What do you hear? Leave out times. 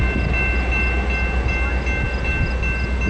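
Loaded coal train running by out of view: a steady low rumble with irregular knocks of the wheels and cars.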